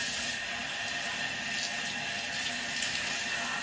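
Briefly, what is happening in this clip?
Water running steadily in a small bathroom during a dog's bath, an even, continuous rush of water.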